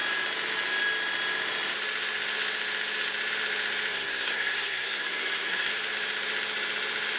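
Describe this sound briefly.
A table saw cutting a thin strip of wood.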